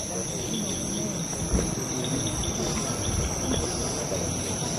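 Steady, high-pitched chirring of forest insects over a low rumble, with a single brief thump about one and a half seconds in.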